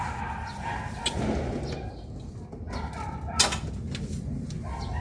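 Work noise on a split air conditioner's outdoor unit as its refrigerant lines are handled, with a sharp metallic click a little after three seconds in.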